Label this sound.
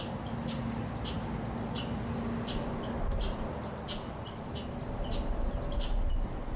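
chipmunk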